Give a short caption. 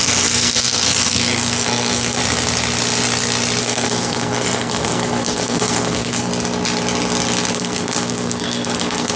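High-voltage arc from a microwave-oven transformer burning across salt-water-soaked wood: a steady crackling buzz over a mains hum.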